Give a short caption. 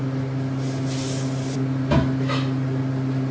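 Steady low mechanical hum.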